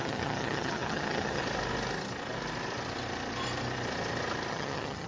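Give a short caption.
Farm loader's engine running steadily as its hydraulic bale grab clamps and lifts a round bale of haylage.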